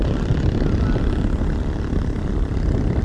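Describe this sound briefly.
Storm wind buffeting the microphone: a steady low rumble that swells and dips in gusts.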